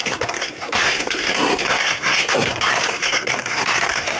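EVAP drying pouch, a zip-top bag, being pulled open and handled: dense crinkling and rustling of the bag, starting about a second in.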